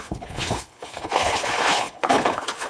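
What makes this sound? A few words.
reciprocating saw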